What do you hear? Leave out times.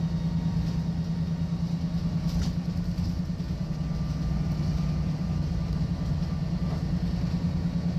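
Interior sound of a Volvo B12BLEA articulated diesel bus under way.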